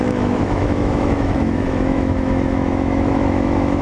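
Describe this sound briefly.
Dirt bike engine heard from the rider's helmet.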